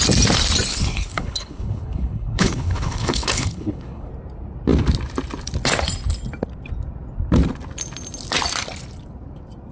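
Powder-filled glass bottles dropped from a height and shattering on paving stones: a loud smash at the start, then about eight separate sharp cracks and clinks of breaking glass over the following seconds.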